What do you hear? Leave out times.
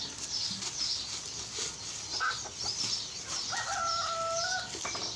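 Goats and kids tugging and chewing at a bundle of dry and green fodder, with light rustling under steady high chirping of small birds.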